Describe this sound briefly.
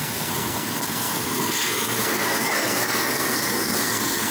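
Pressure washer wand spraying hot water with detergent onto a semi truck's cab and side panels.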